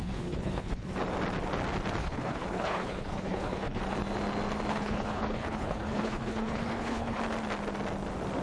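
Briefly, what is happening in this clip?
Fiat 850 Spyder's small four-cylinder engine heard from the open cockpit on an autocross run: it holds steady revs.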